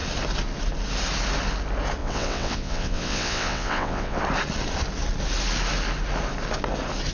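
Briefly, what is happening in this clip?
Sponge soaked with soapy detergent water being squeezed and released again and again.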